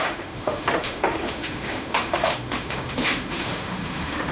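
A metal spoon scraping and tapping in a plastic bowl during spoon-feeding: a string of short clicks and knocks, the loudest right at the start.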